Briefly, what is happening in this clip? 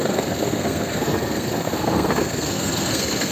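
Motorbike ridden at road speed: steady rushing wind over the microphone mixed with the bike's engine and road noise.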